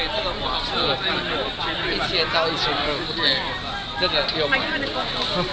Walking in the traditional market, Market selling sound